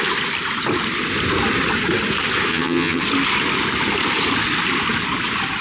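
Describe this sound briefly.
Small stream running and trickling over rocks, a steady rush of water.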